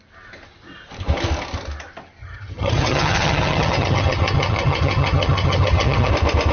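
2017 Royal Enfield Classic 350's single-cylinder engine being kick-started cold after two weeks standing. A first kick about a second in turns it over briefly without catching. About two and a half seconds in it catches on the second kick and settles into a steady idle, with the tappet noise the owner puts down to oil not yet pumped up to the tappets after standing.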